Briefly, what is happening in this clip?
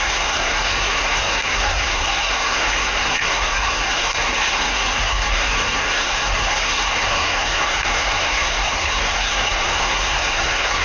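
Shallow river rapids rushing and gurgling over rocks: a steady, unbroken water noise with scattered small ticks of splashing.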